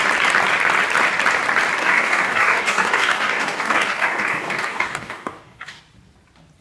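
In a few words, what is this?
applause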